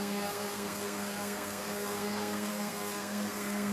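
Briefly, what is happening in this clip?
Angle grinder running at full speed with a steady whine and heavy grinding hiss on a steel bolt held in a bench vise.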